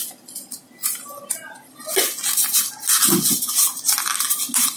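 Thin origami paper rustling and crinkling in short, irregular scrapes as it is creased and flattened by hand.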